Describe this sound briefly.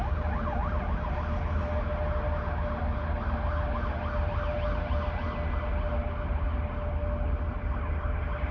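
Electric passenger train rumbling past on the tracks.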